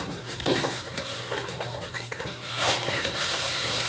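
Cardboard packaging being handled: a graphics tablet's inner tray sliding out of its box sleeve, with faint scraping and rubbing and a soft tap about two-thirds of a second in.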